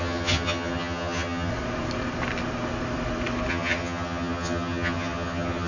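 Small metal charm pendants clinking against each other and being set down on cards, with a sharp double clink about half a second in and scattered lighter clicks after it.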